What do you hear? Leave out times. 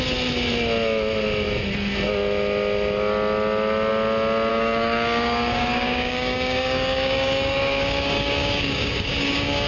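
Onboard sound of a 1965 Brabham BT15 historic Formula 3 car's 1000cc engine racing under a steady rush of wind.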